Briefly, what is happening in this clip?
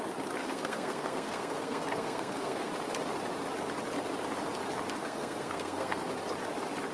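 Steady rain falling, with many small drop ticks.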